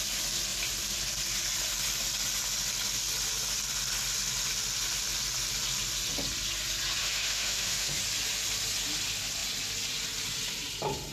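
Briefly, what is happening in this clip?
Fish fillets sizzling as they fry in hot oil in a non-stick pan, with the odd click of a spatula against the pan.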